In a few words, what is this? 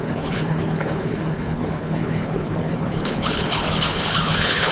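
cordless drill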